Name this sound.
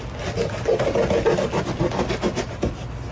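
box cutting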